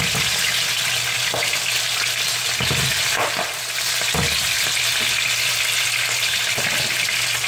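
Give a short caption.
Salmon pieces sizzling in hot oil in a frying pan, with scattered pops and crackles from the frying skin. There are occasional knocks of a silicone spatula against the pan as the pieces are turned and lifted.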